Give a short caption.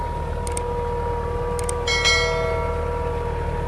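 IMT 565 tractor's diesel engine running steadily under load while pulling a plough through stubble.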